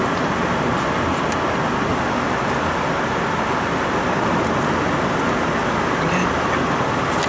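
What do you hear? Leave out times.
Steady road and engine noise inside a moving car's cabin, with a few faint light ticks.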